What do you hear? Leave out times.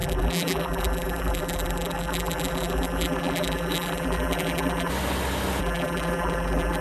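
1956 Massey Ferguson TO35 tractor engine running steadily with a tapping that the owner blames on valves that still need setting; he calls it a terrible sound.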